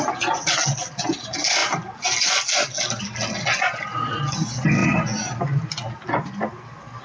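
Foil wrapper of a trading-card pack crinkling and tearing as it is ripped open by hand, a run of irregular crackles with a louder rustle about four and a half seconds in, fading near the end as the stack of cards comes out.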